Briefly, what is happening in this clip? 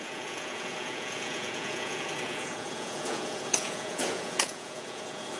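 A baseball pitching machine running steadily, with sharp knocks of balls being hit with a bat and striking the cage.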